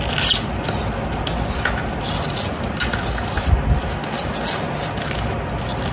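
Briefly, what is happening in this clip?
Paper handling by gloved hands: the paper documentation envelope rustling and sliding as the iPad booklet is drawn out and opened, with soft rubbing and scattered sharp paper ticks.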